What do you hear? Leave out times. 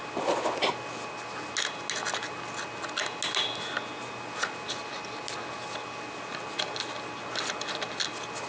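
Sparse small metallic clicks and scrapes as the clamp bolts and clamp pads of a Jackson guitar's Floyd Rose locking nut are unscrewed and lifted off by hand.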